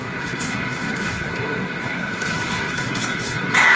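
Goffin's cockatoo rummaging beak-first through a trash can full of chewed wood chips: faint rustling and light clicks of the chips. A voice cuts in near the end.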